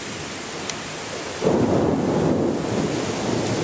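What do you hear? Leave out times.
Thunderstorm: steady rain.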